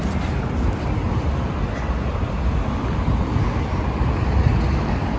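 Steady low rumble of outdoor background noise, with no clear tones or distinct events.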